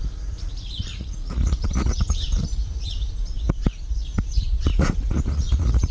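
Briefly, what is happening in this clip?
Birds chirping.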